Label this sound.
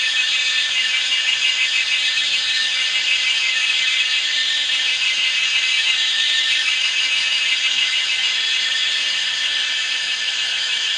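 buzzing drone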